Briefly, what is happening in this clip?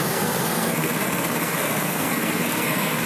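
PZL Mielec S-70i Black Hawk helicopter running on the ground with its twin turboshaft engines and rotor turning, a loud steady running noise before departure.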